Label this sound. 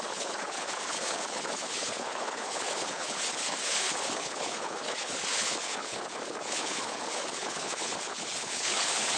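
boat wind noise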